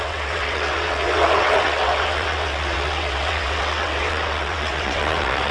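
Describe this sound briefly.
A C-130H Hercules's four Allison T56 turboprop engines running on the ground with the propellers turning.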